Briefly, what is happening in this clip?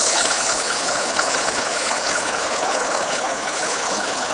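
Miniature live-steam locomotive passing, hissing steam steadily, with a run of small quick clicks from the train on the track.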